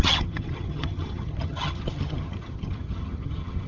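Fishing reel and line zipping during a cast and retrieve: a short whir near the start and a weaker one about two seconds in, over a steady low rumble.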